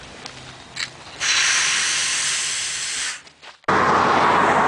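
Handling clicks and rustle from a handheld camera, then a steady hiss. About three and a half seconds in, after a short near-silent gap, a loud, steady rush of highway traffic noise begins.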